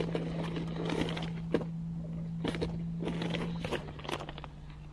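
A steady low hum that drops slightly in pitch and gets quieter about four seconds in, under scattered clicks and knocks of gear being handled in a small fishing boat.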